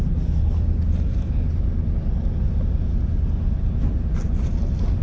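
Steady low drone of the ferry's engines heard inside the passenger cabin, with a few light clicks near the end.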